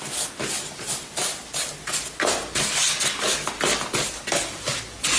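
Rustling and soft knocks of things being handled on a kitchen counter, with a sharper knock about two seconds in.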